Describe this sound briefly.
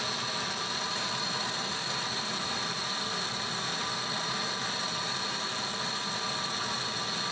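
Handheld gas torch flame hissing steadily while it heats a copper refrigerant tube at a refrigerator compressor for brazing.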